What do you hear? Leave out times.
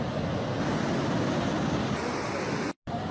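Floodwater rushing in a steady, loud roar.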